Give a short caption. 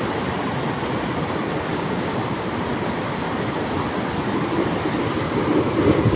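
A rain-swollen mountain river in spate: fast, heavy water making a loud, steady roar that swells and eases a little at times.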